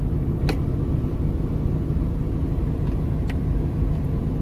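Steady low rumble inside a vehicle cab, with three faint clicks, the first about a second in and two near the end.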